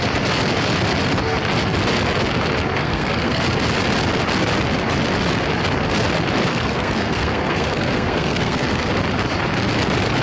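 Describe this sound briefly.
Wind buffeting the microphone over the steady running noise of a Pakistan Railways express passenger train at high speed, heard from a coach window.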